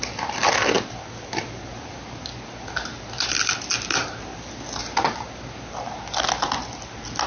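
Close-up eating sounds: biting into and crunching a crisp snack, short crackly crunches in clusters, loudest about three and a half seconds in and again near the end.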